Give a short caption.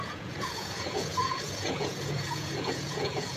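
Honda CG125 cylinder sleeve being polished by hand on a honing machine's rotating mandrel: a faint, steady machine hum with short, irregular squeaks from the hone against the bore as the cylinder is worked back and forth.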